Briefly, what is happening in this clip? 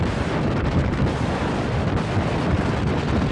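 Steady, loud wind rush on the microphone from riding in a small motorboat under way, with the boat's own running and water noise mixed into it.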